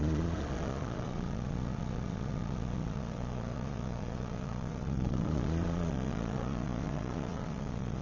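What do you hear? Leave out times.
Westinghouse inverter generator engine running under the load of a rooftop air conditioner started through a SoftStartRV soft start.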